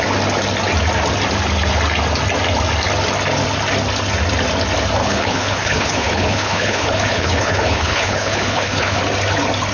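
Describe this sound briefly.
Water pouring from an inlet pipe into a shallow crayfish pond, a steady splashing trickle with small irregular splashes.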